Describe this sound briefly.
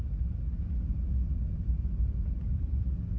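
Low, steady rumble of an Airbus A380 heard from inside the cabin as the airliner rolls on the ground with its engines running, slowly growing louder.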